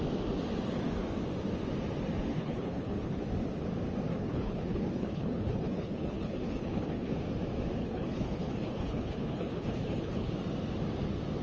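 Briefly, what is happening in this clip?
Strong wind buffeting the microphone over the steady wash of surf on the shore.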